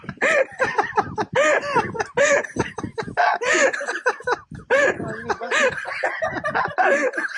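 People's voices talking and laughing.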